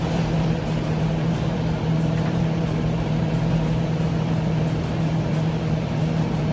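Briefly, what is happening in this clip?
Water-cooled DC air conditioner's external unit running its water-injection program: a steady machine hum with a strong low tone.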